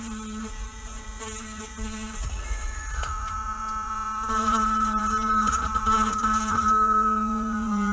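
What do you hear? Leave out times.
A small USB electric mini hand drill running with a steady motor whine while drilling a tiny hole into the silver clicker top of a gel pen.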